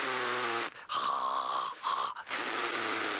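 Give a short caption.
A man imitating an impala ram's rutting call: a run of about five loud, rough snorts and guttural grunting roars, close to the microphone.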